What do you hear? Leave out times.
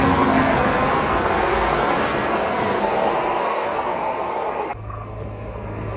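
Rail traffic heard in three cuts.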